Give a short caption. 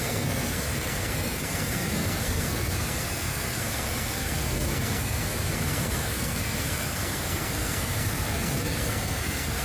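Thunder rumbling low and rolling through a steady hiss of rain during a summer heat thunderstorm.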